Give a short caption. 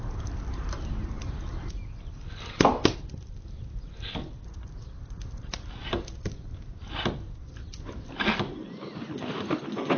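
A wood fire crackling, with sharp pops and cracks over a low rumble.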